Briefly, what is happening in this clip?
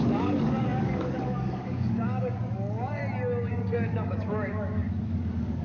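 A pack of wingless sprint cars racing at full throttle on a dirt track.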